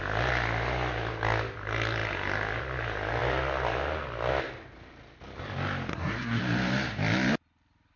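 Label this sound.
dirt bike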